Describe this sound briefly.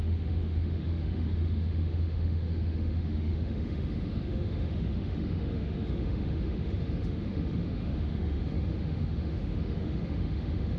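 Steady cabin noise inside an Airbus A320-family jet airliner on descent: jet engines and airflow as an even, deep rumble, with a faint steady tone above it for much of the time.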